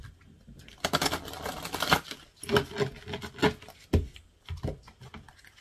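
A deck of cards being shuffled by hand: an irregular run of soft card slaps and rustles.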